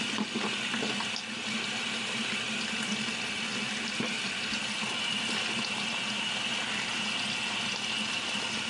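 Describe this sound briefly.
Kitchen tap running steadily into a stainless-steel sink, the stream splashing over baby bottles being washed under it. A few light knocks sound along the way.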